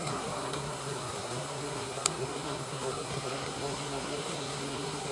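KAI diesel-electric locomotive running light toward the listener, its engine a steady low hum, with one sharp click about two seconds in.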